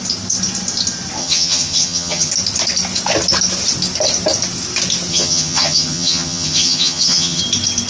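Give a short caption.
Spoon clinking and scraping against a small bowl.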